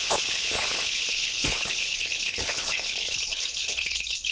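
Bay leaves and whole spices frying in hot mustard and refined oil in a kadhai: a steady sizzling hiss with scattered crackles and a few louder pops.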